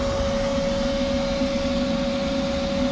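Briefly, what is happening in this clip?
A 4-inch Makita angle grinder with a MaxVac dust-extraction shroud grinding out the mortar joints of brickwork: a loud steady whine that grows heavier under load.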